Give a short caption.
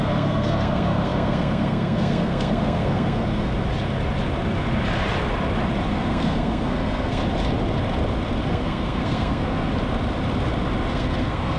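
Motorcycle engine running steadily while riding, mixed with road and wind noise.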